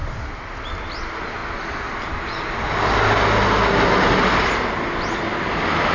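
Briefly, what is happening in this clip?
Outdoor ambience: a few short, rising bird chirps.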